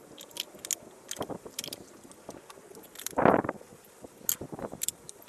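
Hand tools being handled at a plywood tool caddy: scattered light clicks and knocks of wood and metal, with one louder clunk about three seconds in.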